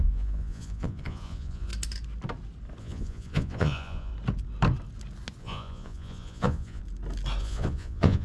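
Irregular knocks, clicks and rattles of hands working the plastic bumper and undertray parts loose under the front of a car, over a steady low rumble.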